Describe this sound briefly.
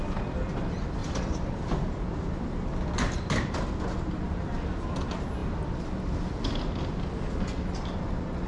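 Airport baggage carousel running: a steady low rumble with a faint hum, and scattered clacks and knocks from the moving metal slats and the suitcases riding on them.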